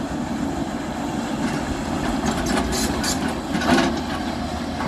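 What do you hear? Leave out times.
Hyundai crawler excavator's diesel engine running steadily as it digs and loads a tipper truck.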